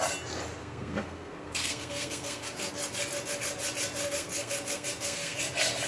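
Scrubbing paper rubbed quickly back and forth on the blackened bottom of a stainless steel milk pan, an even rasping scrub of many short strokes that eases off briefly about a second in. The scrubbing is wearing the burnt-on black stains off the pan.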